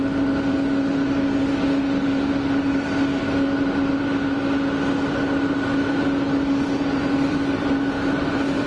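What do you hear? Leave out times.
Boeing 737-800's CFM56-7B jet engines running steadily, a rushing noise with a steady whine of several held tones.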